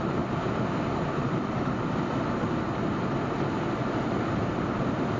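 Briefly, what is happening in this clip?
Motorcycle at highway speed, a heavy rush of wind over the engine.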